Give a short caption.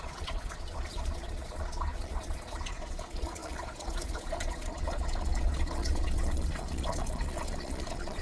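Aquarium water trickling and bubbling steadily where the surface is churned near the tank's pipe.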